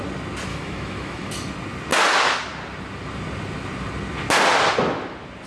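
Glock 34 9mm pistol firing slow aimed shots from a rest: two sharp bangs about two and a half seconds apart, each with a short ringing tail, and a fainter bang half a second after the second.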